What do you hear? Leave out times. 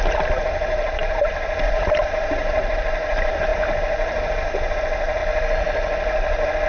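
Underwater recording of a boat's engine humming steadily.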